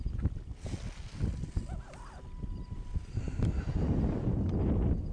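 Wind buffeting the microphone on open water, an uneven low rumble that grows stronger in the second half.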